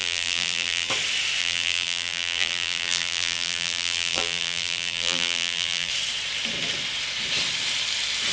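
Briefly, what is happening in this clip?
Pork chops sizzling and searing in a hot frying pan on a gas grill, a steady hiss throughout. Scattered short clicks and taps from metal tongs on the pan as the chops are laid in and moved.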